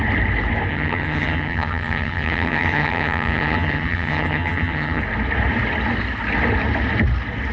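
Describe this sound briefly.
Strong gusty wind buffeting the microphone over the steady splash and slap of choppy waves against a kayak's hull, with the splashes of paddle strokes. The level rises and falls with the gusts.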